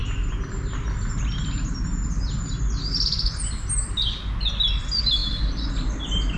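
Songbirds singing in woodland: many short chirps and trills overlapping, over a steady low rumble. The sound cuts off suddenly near the end.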